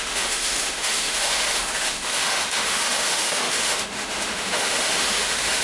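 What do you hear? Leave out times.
Clear plastic packaging bag crinkling and rustling as it is handled and opened by hand.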